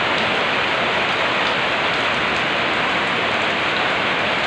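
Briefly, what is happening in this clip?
Steady rain falling on wet brick paving and into a puddle, an even hiss with no break.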